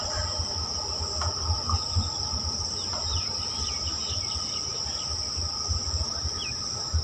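Insects trilling in one steady, high-pitched drone, over a low, fluttering rumble and a few faint chirps.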